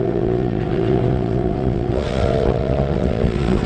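A fishing boat's engine running steadily under way, with wind and water noise from the hull moving through choppy water. The engine's pitch shifts abruptly about two seconds in.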